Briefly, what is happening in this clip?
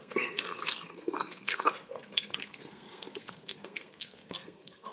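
A person slurping and chewing chewy naengmyeon (Korean cold noodles) close to the microphone, with irregular wet mouth sounds throughout and a few louder slurps.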